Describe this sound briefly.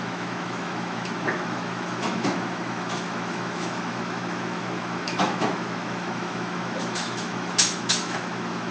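Kitchen knife cutting a nori-wrapped sushi roll, its blade knocking on a plastic cutting board in scattered sharp clicks.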